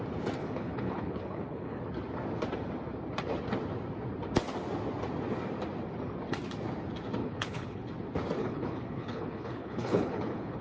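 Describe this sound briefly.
Fireworks and firecrackers going off all around.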